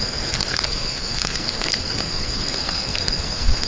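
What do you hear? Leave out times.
A steady high-pitched trill of night insects, with a few sharp crackles from a small campfire.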